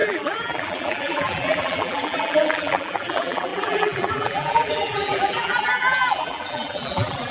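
Basketball being dribbled on a hardwood gym floor, with short sneaker squeaks from players cutting and shuffling, in a large echoing gym.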